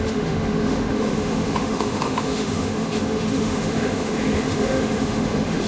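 Steady rushing kitchen noise with a low hum underneath, growing brighter and hissier after about a second and a half.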